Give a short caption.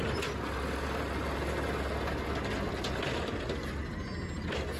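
Garbage truck's Amrep automated side-loader arm lifting a wheeled recycling cart, dumping it over the hopper and setting it back down, over the steady running of the truck's natural-gas engine and hydraulics.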